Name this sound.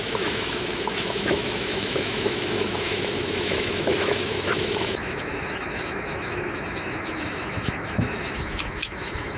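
frying food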